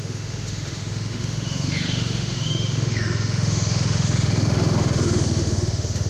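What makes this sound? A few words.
vehicle engine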